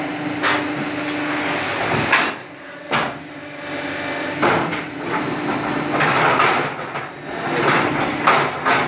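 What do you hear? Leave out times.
Concrete block and paver making machine working through its cycle: a motor hum that comes and goes in stretches, with clanking and several sharp metal knocks as the mould and press head move.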